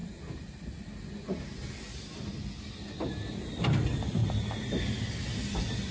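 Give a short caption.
BR Standard Class 9F 2-10-0 steam locomotive No. 92214 running slowly alongside a platform, with two spells of steam hissing and several sharp metallic clanks spread through it.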